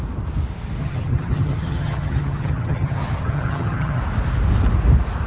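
Wind buffeting the microphone: an uneven low rumble that gradually grows louder.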